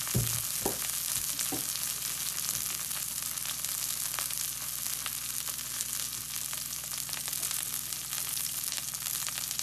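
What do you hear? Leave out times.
Chopped butterbur buds (fukinoto) frying in hot olive oil in a wok: a steady sizzling hiss that eases slightly over the stretch. A few small knocks sound through it.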